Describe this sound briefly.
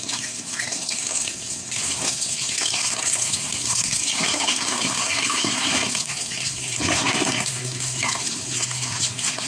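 Kitchen tap running into a stainless steel sink and bowl, the water splashing over herbs and hands as the vegetables are rinsed.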